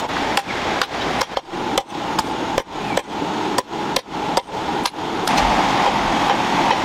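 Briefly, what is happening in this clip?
A cleaver chopping cooked duck into pieces on a wooden chopping board.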